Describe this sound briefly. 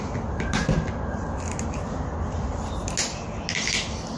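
Felt-tip marker being capped and swapped in a plastic marker case.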